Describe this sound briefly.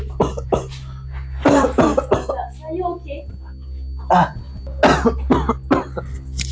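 A man coughing in short fits, four bouts with pained vocal sounds between them, over a steady low hum.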